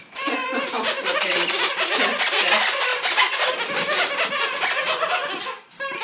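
A person laughing hard and without a break for about five seconds, stopping near the end.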